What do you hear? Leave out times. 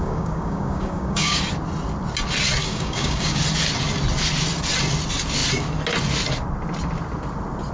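A metal pizza peel scraping across the pizza oven's baking stone in several short bouts as the pizza is turned, over the steady roar of the oven's propane burner.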